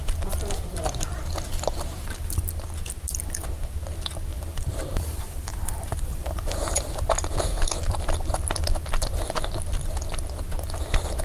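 Close-up mouth chewing of a flaky laminated cube pie, with a steady stream of small soft crackles from the pastry layers.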